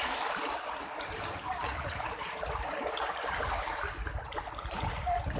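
Shallow sea water lapping and trickling gently over a stony shore, with wind rumbling unevenly on the microphone.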